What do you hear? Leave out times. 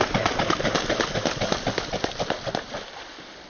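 A swan taking off from the water.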